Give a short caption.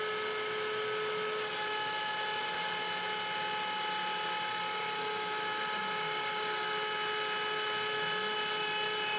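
Compact trim router on a CNC machine running at a steady high whine as its bit mills pockets into a wooden serving platter, the cutting noise of the bit in the wood mixed in. A few short low glides in pitch rise and fall under it.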